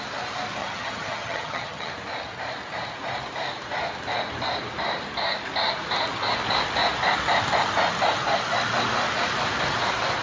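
O gauge model train running on three-rail track: an MPC-era Lionel Union Pacific Berkshire steam locomotive with its Mighty Sound of Steam unit giving an even, rhythmic chuff, a few beats a second, over the rumble and clatter of the wheels on the rails. It grows loudest as the locomotive passes close, about five to eight seconds in.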